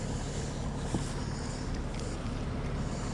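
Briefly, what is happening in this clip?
A 50 hp outboard motor running steadily at low trolling speed, a constant low hum, with a few faint clicks over it.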